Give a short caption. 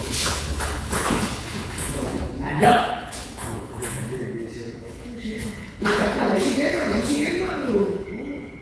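Table tennis ball clicking off paddles and the table in doubles rallies, a run of sharp ticks with short gaps between points.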